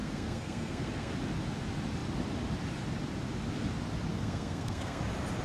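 Steady wind noise rumbling on the microphone, mixed with the wash of surf.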